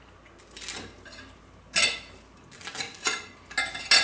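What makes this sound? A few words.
cutlery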